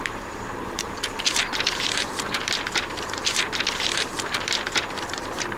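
Paper rustling in irregular crackles as exam sheets are handled and flipped through, with one sharp click about a third of half a second in, over a steady low background noise.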